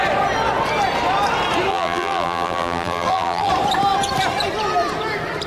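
Sneakers squeaking on a hardwood basketball court and a basketball being dribbled, over the steady murmur of an arena crowd.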